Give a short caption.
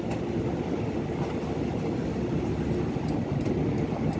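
Train running along the rails, heard from aboard through an open window: a steady rumble of wheels and running gear.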